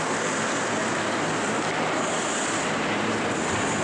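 Ice hockey play on an indoor rink: skate blades scraping and cutting on the ice over a loud, steady arena noise, with brief sharper scrapes about two seconds in and near the end.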